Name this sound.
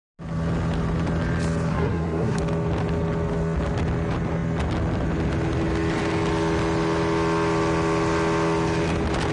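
motorboat engine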